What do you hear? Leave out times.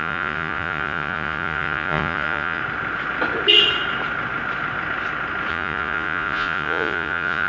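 A dog barking repeatedly, about a dozen short barks at irregular gaps, over a steady background hum.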